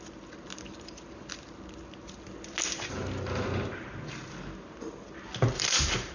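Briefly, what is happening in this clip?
Glossy slime being squished, stretched and pressed by hand, giving sharp sticky clicks and pops.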